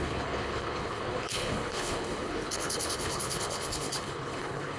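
A sharp click about one and a half seconds in, then a felt-tip marker's tip scrubbing quickly back and forth on paper, colouring in, at about seven strokes a second for a second and a half.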